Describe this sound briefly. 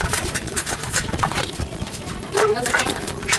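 A few scattered light clicks and taps as a steel ruler and small tools are handled on a concrete floor.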